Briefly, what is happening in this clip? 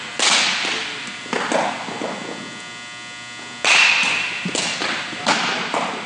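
Sharp smacks of a baseball into leather gloves during pitching practice, each ringing out in a large, echoing gymnasium. There are a few separate cracks.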